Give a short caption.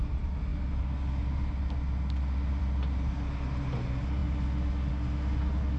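Kobelco SK210 excavator's diesel engine running steadily while wood cracks and splinters several times as trees and brush are broken and torn out.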